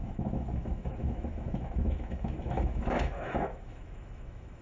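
Painted wooden clothespins on a wire wreath frame rattling and clacking as the wreath is handled and then picked up, with a louder clatter about three seconds in.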